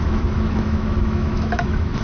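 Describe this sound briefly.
Steady low engine-like rumble with a constant hum.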